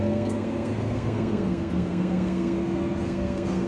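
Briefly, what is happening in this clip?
A Scania diesel city bus heard from inside the passenger cabin.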